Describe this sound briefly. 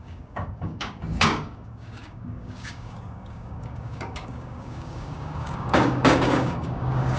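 A 1952 Plymouth's sheet-metal hood being unlatched and lifted off by hand.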